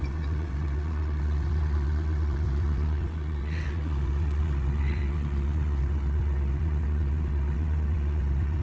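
John Deere backhoe loader's diesel engine running steadily. Two faint, short high chirps come about three and five seconds in.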